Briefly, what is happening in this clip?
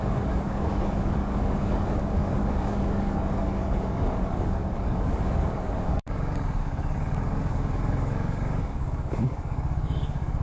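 TVS Apache RR 310's single-cylinder engine running steadily on the move, under a dense low rush of riding noise.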